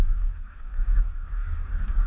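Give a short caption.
Downhill mountain bike descending a rough dirt trail, heard from a camera on the rider: a loud, uneven rumble of wind and tyres over the ground with a hiss above it, and several sharp knocks from the bike as it hits bumps.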